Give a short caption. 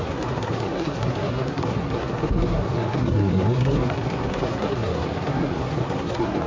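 Steady rain falling on a car's windshield and roof, heard from inside the car.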